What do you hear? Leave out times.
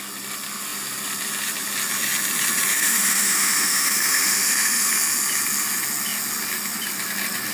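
OO gauge model train running past: a tank-engine model's motor and wheels whirring and rattling on the track as it hauls a rake of mineral wagons.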